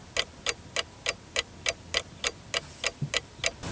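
Clock-style ticking of a quiz-show countdown timer, even and steady at about three to four ticks a second, marking the time allowed to answer.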